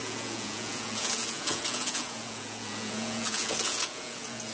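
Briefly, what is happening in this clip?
A small blue upright vacuum cleaner running steadily while it is pushed back and forth over carpet, its motor pitch shifting a little with the strokes.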